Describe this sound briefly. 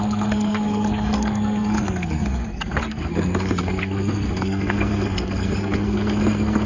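Electric anchor windlass running under remote control, hauling chain over its gypsy.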